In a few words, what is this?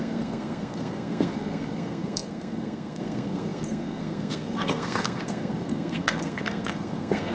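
dogs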